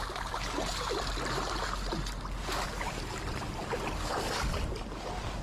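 Water splashing as a hooked rainbow trout thrashes at the surface and is scooped up in a landing net and lifted aboard a boat, over wind on the microphone. A thump sounds about four and a half seconds in.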